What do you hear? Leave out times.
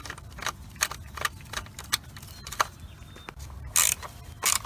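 Quarter-inch ratchet clicking in short, irregular runs as it turns in the small hold-down bolt of a coil-on-plug ignition coil.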